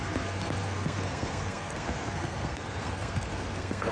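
Heavy rain falling, a steady hiss with scattered sharp drop-like clicks.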